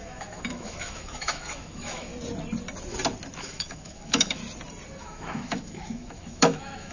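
Socket wrench working the bolts on a Greaves power tiller's cast-iron gearbox: irregular metal clicks and small clanks of the tool on the casing, with two sharper, louder knocks in the second half.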